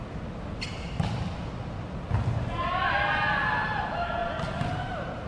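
A volleyball struck and bouncing on a hard gym floor: two sharp smacks about a second in, the second the loudest. They are followed by a few seconds of wavering high-pitched sounds.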